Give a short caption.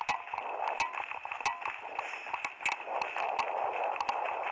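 Running footsteps and trekking-pole tips clicking and crunching irregularly on a gravel track, over a steady rushing hiss, heard through a body-worn action camera.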